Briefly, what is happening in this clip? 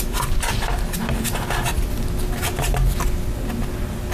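Brush working resin into fiberglass cloth over a wooden wing joint and scraping resin from a small plastic cup.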